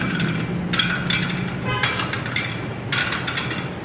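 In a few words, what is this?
weight stack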